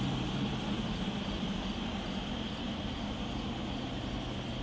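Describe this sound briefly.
A propeller airplane passing by with a steady low drone.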